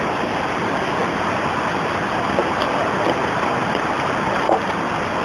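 Shallow rocky stream running steadily, with a few light clicks and taps in the second half.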